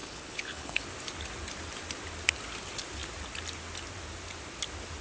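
Close chewing and small scattered clicks from eating grilled fish picked apart by hand, with one sharper click about two seconds in, over a low steady rumble.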